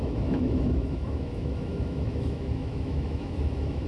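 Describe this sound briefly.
Tokyu 8500 series electric train running in express service, heard on board: steady wheel and traction motor running noise, with a thin steady high tone over it.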